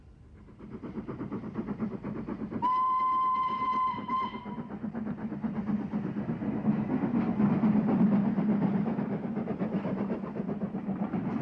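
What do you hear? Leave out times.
Steam locomotive hauling a train past.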